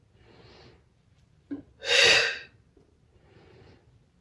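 A woman breathing in time with ab curls: one strong, breathy exhale about two seconds in as she curls up, with fainter inhales before and after it.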